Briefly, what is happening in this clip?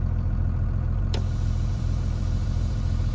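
Cummins 5.9 24-valve turbo diesel idling.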